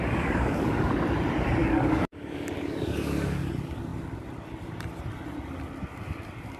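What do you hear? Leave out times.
Steady road traffic noise of passing vehicles.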